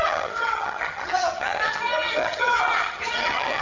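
Raised voices shouting from around the cage, pitched higher than ordinary talk, with crowd chatter behind them.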